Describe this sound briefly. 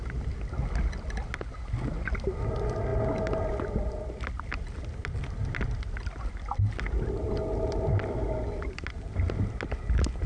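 Glass-bottom boat heard from its underwater viewing cabin.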